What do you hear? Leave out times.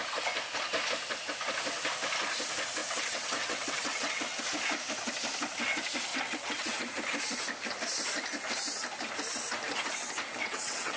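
Narrow-gauge steam locomotive KČ4-332 drawing closer and passing with a steady hiss of steam, growing louder.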